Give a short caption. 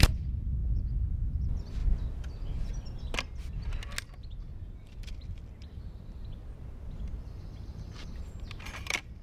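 AirForceOne Sirocco break-barrel spring-piston air rifle being shot and reloaded.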